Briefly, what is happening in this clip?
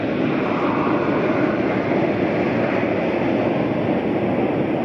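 Jet engines of a WestJet Boeing 787-9 Dreamliner climbing out after takeoff.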